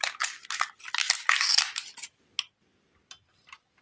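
Plastic film wrap crinkling as it is cut and pulled off a plastic dish with scissors, dense for about two seconds, then a few faint clicks and rustles.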